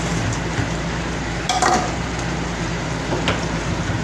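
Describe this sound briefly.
Sweet and sour sauce sizzling in a nonstick frying pan as fried chicken pieces are tipped in and stirred with a wooden spatula.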